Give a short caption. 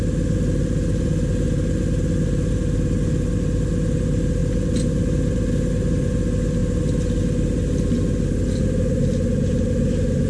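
Refrigeration vacuum pump running steadily with an even mechanical hum.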